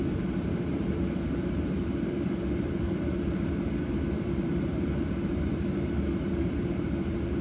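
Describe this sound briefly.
Boeing 737-800's CFM56-7B jet engines idling, a steady drone with a constant low hum and a faint high whine, heard from inside the cabin over the wing.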